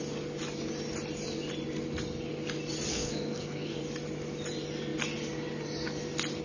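Close-up eating sounds: irregular sharp, wet clicks of chewing and lip smacks, along with fingers mixing rice on a banana leaf, over a faint steady hum.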